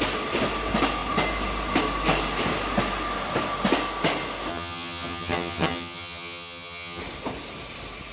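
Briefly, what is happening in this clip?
A train running through the station: a low hum gives way to a deep rumble.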